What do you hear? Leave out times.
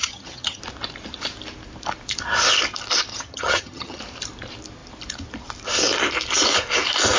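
Eating whole shrimp in chili sauce: biting and chewing with crunching of the shells and the shrimp being pulled apart by hand.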